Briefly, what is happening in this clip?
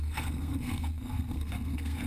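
Competition car driven hard over a rough dirt track, heard from inside the cabin: a steady loud engine drone under load with road noise, and frequent sharp knocks and rattles from the bumpy surface.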